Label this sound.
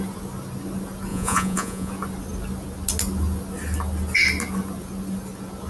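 computer mouse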